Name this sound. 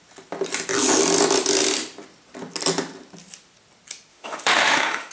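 adhesive tape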